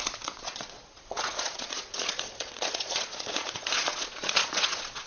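Crinkly wrapping rustling and crackling in the hands as spare carburetor gaskets and parts are packed away, with a short lull about half a second in.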